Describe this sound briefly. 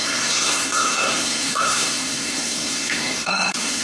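Cooked toor dal poured into a metal pan of hot tomato tadka, sizzling, while a steel ladle stirs it in and clinks against the pan several times.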